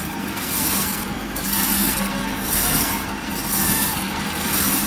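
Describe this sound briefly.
Automatic shrink-wrap packaging machine running: first a steady motor hum from the conveyor.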